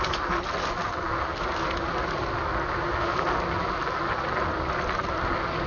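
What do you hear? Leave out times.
Steady city or station background noise: a continuous low rumble and hiss, like traffic or a train.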